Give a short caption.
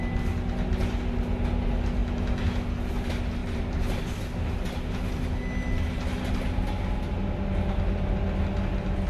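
Scania K230UB city bus heard from inside the cabin, driving at low speed.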